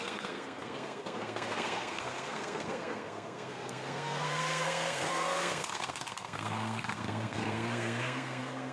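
Rally car engine revving hard on a gravel stage, its pitch climbing and dropping back as it changes gear. A quick run of sharp cracks comes about five and a half seconds in.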